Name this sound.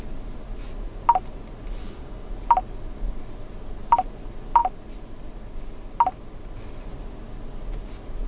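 touchscreen beep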